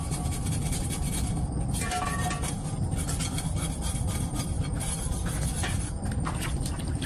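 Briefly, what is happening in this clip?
Hand brush scrubbing a wet bicycle frame in rapid back-and-forth strokes, a continuous scratchy rasp.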